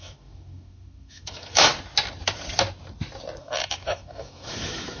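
Card stock being handled and creased on a plastic scoring board: a few sharp clicks and taps about two seconds in, smaller ticks after, then a brief rubbing scrape near the end as the diagonal fold is pressed down.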